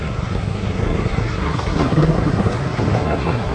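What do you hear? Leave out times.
Motorcycle engine running steadily on the move.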